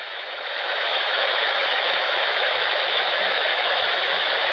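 Steady rushing hiss of background noise from a played-back recording, swelling up over about the first second and then holding level.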